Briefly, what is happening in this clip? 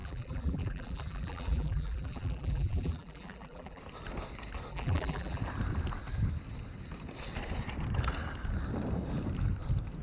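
Wind buffeting the camera microphone over the rumble of a downhill mountain bike's tyres rolling fast on a dirt trail, with scattered knocks and rattles as the bike hits bumps.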